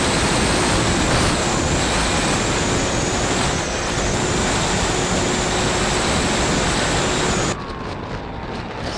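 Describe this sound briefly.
Loud wind rush over an onboard camera on a Multiplex Funjet RC plane, with the steady whine of its electric pusher motor and propeller wavering slightly as it flies low.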